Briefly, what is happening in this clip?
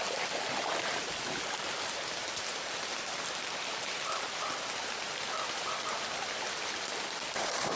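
Shallow rocky stream running steadily.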